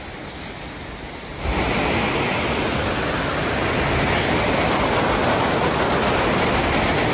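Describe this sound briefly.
Rushing mountain creek water.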